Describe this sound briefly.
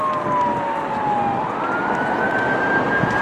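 Fire engine's siren wailing in slow rising and falling sweeps.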